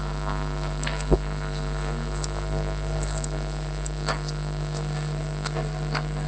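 Steady electrical mains hum, with a few faint, scattered clicks from a computer mouse and keyboard being worked.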